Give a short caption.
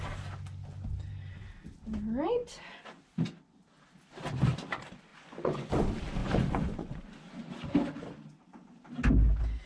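Hands working moist compost and worms in a plastic half-barrel bin, with soft rustling and handling noises.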